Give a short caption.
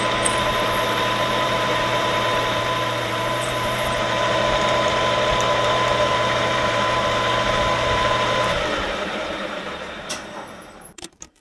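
Metal lathe running steadily with a motor hum and a thin high whine.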